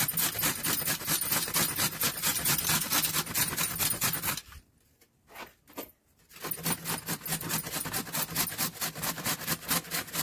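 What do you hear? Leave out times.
A carrot rubbed quickly up and down a stainless-steel box grater: a fast, even run of rasping scrapes, shredding the carrot, broken by a few short pauses.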